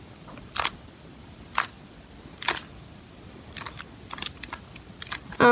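Stickerless plastic Rubik's cube being turned by hand, each layer turn giving a short click: about one a second at first, then a run of quicker, fainter clicks near the end, as the righty algorithm (R U R' U') is worked through slowly.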